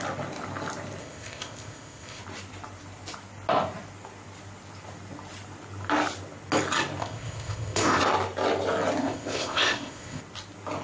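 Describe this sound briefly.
A steel bowl and a metal spoon against a clay curry pot.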